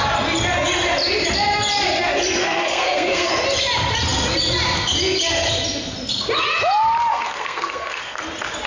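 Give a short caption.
Basketball bouncing on a gym floor during a game, amid many overlapping voices of players and spectators in a large hall.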